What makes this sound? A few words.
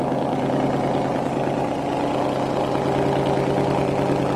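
car exhaust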